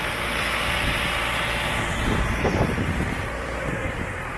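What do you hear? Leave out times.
A vehicle engine running steadily at low revs, a continuous low hum under a hiss of wind and surf.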